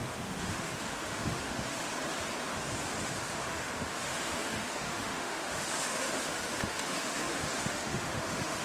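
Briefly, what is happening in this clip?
Wind buffeting the microphone in gusts over the steady wash of small waves lapping on a pebbly estuary shore.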